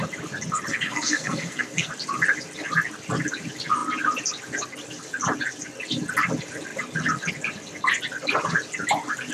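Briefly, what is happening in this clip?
Water trickling and splashing in a small enclosure water basin, with a steady run of irregular drips and small splashes.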